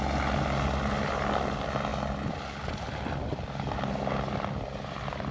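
Twin-engine helicopter flying away low after takeoff: steady rotor and engine noise whose low hum breaks up about halfway through as the sound eases off a little.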